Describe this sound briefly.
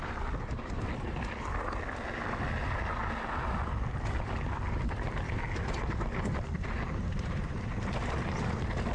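Wind buffeting an action-camera microphone on a mountain bike ridden fast down a dry dirt trail, with the tyres rolling over loose gravel and frequent small clicks and rattles from the bike over bumps.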